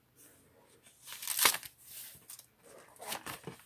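Pages of a large-print study Bible being turned by hand: a few soft paper rustles, the loudest about one and a half seconds in.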